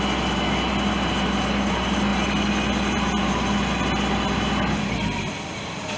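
Fire truck engine running steadily at idle, most likely the aerial tower truck's engine powering the raised platform; it dips briefly near the end and comes back up.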